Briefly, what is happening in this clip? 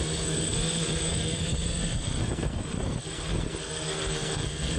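Electric quadcopter's brushless motors and propellers whirring in flight, heard from a camera on the frame itself. The pitch drifts up and down as the throttle changes, over a fixed high whine.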